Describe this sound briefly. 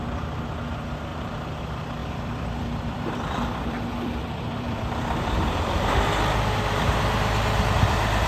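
Freightliner Cascadia 113 semi tractor's diesel engine running as the truck drives across a lot, getting louder as it comes past and fading as it pulls away.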